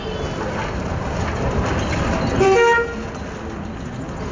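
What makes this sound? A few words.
vehicle horn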